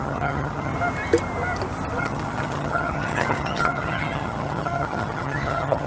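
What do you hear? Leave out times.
Geese honking in the background, many short calls scattered and overlapping over a steady noise.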